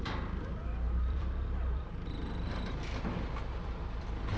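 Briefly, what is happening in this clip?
Vehicle engines running at a scrap yard, with a steady low rumble and many sharp knocks and clatters throughout.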